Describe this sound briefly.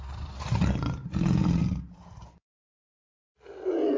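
Lion roaring.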